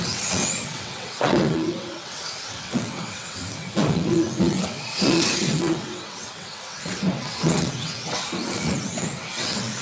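Electric two-wheel-drive RC racing buggies running on a carpet track: the high whine of their motors rising and falling as they accelerate and brake, with sharp thumps and clatters of the cars landing jumps and hitting the track every second or two.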